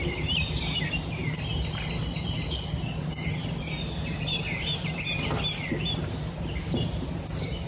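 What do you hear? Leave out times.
Many birds chirping, short high calls one after another throughout, over a steady low rumble.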